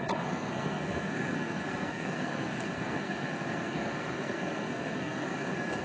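Steady machine whir with a faint, thin high whine held throughout; a single sharp knock just under half a second in.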